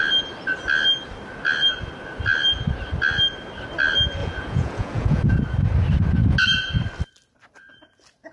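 Bare-throated bellbird (araponga, the 'ferreiro') giving its metallic, ringing call, a single clear stroke repeated a little under once a second, the last one loudest. A low rumble sits under the later calls.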